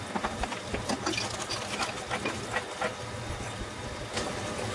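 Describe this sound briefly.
Scattered clicks and metallic taps of a pipe wrench and copper plumbing fittings being handled and unthreaded at the top of a gas water heater, a few sharper knocks among them, over a steady low hum.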